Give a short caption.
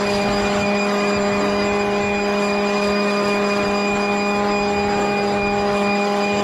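Leaf blower spinning up with a rising whine.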